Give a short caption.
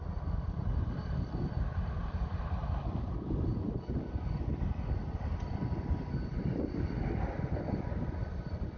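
Stationary CSX diesel locomotive idling: a deep, uneven rumble with a thin, steady whine above it.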